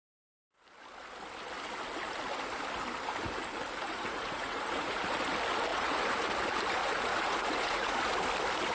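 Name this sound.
running water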